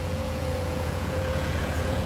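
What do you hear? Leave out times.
Volvo EC210D excavator's engine running steadily under working load, with a steady whine over the low drone, as the bucket digs gravel and swings to dump it into a truck.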